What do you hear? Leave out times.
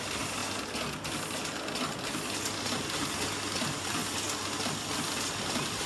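Horizontal flow wrapping machine running steadily: a continuous mechanical clatter with dense metallic clicking and a low hum that comes and goes.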